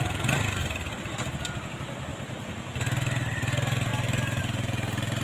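Small step-through motorcycle engine running as the bike moves off, louder briefly just under half a second in and then picking up again about two and a half seconds in and holding steady.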